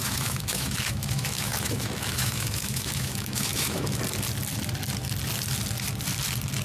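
Trading-card pack wrappers crinkling and rustling in irregular bursts as packs are handled and torn open, over a steady low hum.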